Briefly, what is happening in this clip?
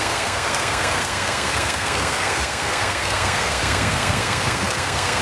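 Rain falling steadily, an even hiss that does not let up.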